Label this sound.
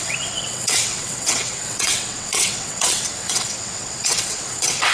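chopping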